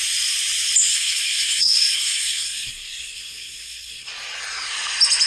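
Field recording of a Streak-headed Antbird (Drymophila striaticeps) calling: a few short, high notes over heavy recording hiss. The clearest note comes about one and a half seconds in, and a quick double note near the end.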